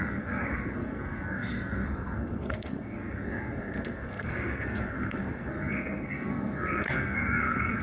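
Crows cawing and other birds calling in a continuous background chatter, with three sharp clicks, about three and a half, six and nearly seven seconds in, the last the loudest.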